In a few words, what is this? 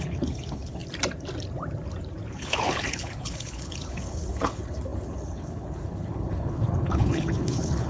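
oars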